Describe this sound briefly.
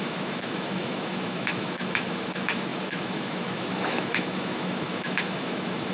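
The push-button of a small handheld laser pointer clicking on and off, about ten faint, sharp clicks at irregular intervals over near-silent room tone.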